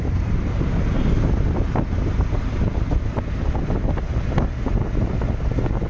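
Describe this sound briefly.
Urban road traffic heard from a moving vehicle: a steady low engine and road rumble with wind on the microphone.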